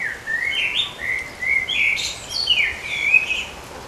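A songbird singing a run of short, sliding, whistled chirps that lasts about three and a half seconds.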